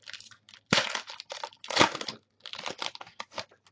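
Plastic crinkling and rustling as trading cards in clear plastic sleeves are handled, with two louder crackles about one and two seconds in.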